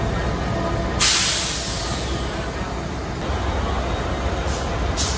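Diesel locomotive idling with a steady low engine rumble. About a second in, a sudden burst of air hiss starts and fades away over a second or so, and two short hisses follow near the end.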